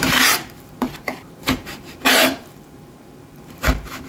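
A few faint, soft strokes of a kitchen knife cutting through soaked, rehydrated seaweed onto a plastic cutting board, irregularly spaced with near quiet between them.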